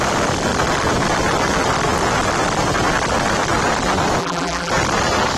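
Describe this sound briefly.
Cessna 172 engine and propeller in flight, heard inside the cabin as a loud, steady drone blended with airflow noise.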